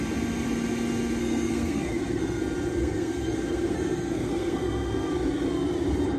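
Radio-controlled model truck humming and whirring steadily, with a sharp click just after the start as a switch on the transmitter is flicked.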